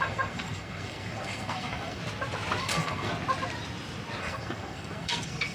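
Chickens clucking in short, soft calls, with a couple of sharp knocks, one about halfway through and one near the end.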